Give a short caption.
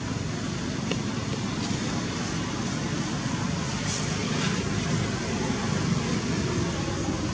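Steady outdoor background noise of motor traffic.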